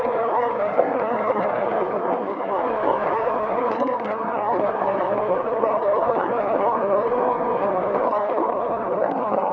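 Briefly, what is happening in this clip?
Eurofighter Typhoon jets' twin Eurojet EJ200 turbofans at dry take-off thrust, without afterburner, as the jets take off and climb away.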